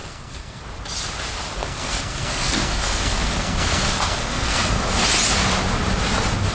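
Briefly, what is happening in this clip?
Nylon salon cape rustling and swishing as it is shaken out and draped over a seated person, in several separate swishes with a few small clicks between them.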